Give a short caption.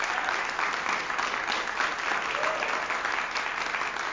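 Audience applauding.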